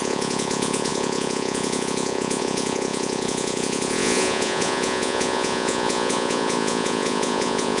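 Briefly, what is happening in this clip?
Early Tecumseh two-stroke single-cylinder engine running steadily on a test bench.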